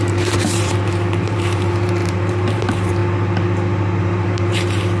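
Steady low electrical hum, with a few faint clicks and rustles.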